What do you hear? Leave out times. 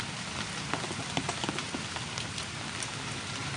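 Steady rain falling on forest foliage, with irregular single drops hitting close by throughout.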